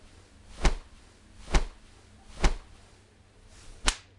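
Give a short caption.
Five sharp hand slaps.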